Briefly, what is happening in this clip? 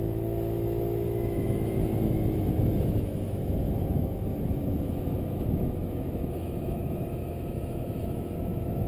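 Motor scooter riding along with its engine running, drowned in heavy wind rumble on the camera microphone.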